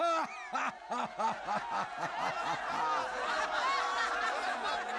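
Laughter: one voice in a quick run of short ha's in the first couple of seconds, then many voices laughing and chattering together.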